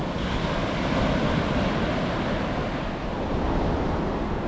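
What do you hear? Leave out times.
Small sea waves breaking and washing up a sandy beach.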